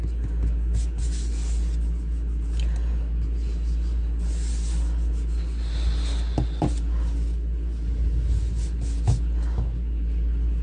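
Graphite pencil scratching and shading on paper in short strokes, over a steady low hum. Two sharp light taps come close together about six and a half seconds in.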